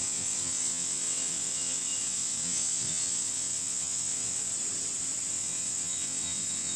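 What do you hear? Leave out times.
Steady high-pitched drone of an insect chorus in the background, with a few faint short chirps above it.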